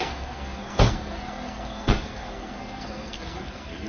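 Handling sounds as a spoonful of diatomaceous earth powder is scooped from a paper pouch and tipped into a plastic hand pressure sprayer: two sharp knocks about a second apart, then faint rustling.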